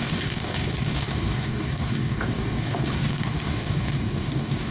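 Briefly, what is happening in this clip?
Beef sizzling steadily on a cast-iron grill plate.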